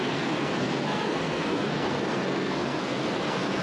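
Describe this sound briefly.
Steady rushing of surf breaking along a sandy beach, an even hiss with no single wave standing out.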